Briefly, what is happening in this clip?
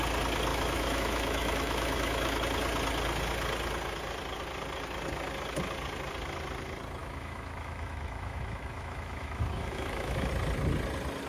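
DAF XF 106.460 tractor unit's PACCAR MX-13 six-cylinder diesel idling steadily.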